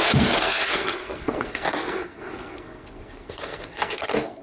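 Packaging being handled and opened: a scraping rustle of the box at the start, then a few short scrapes and a sharp tearing sound about four seconds in as the tape on the box is pulled.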